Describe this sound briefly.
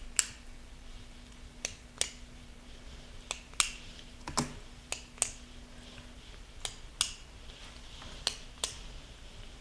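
Pen writing on a paper notepad on a wooden desk.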